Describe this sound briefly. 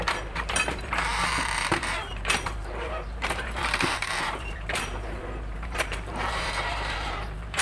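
Mini excavator digging, its diesel engine running steadily under frequent sharp clanks and creaks as the bucket works the soil.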